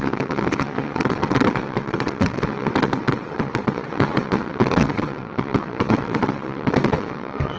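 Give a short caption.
Fireworks display: a dense, unbroken barrage of bangs and crackles from aerial fireworks.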